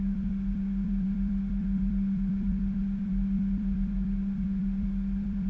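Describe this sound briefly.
Airliner cockpit noise while the aircraft taxis onto the runway: a steady deep hum with a constant rumble beneath it.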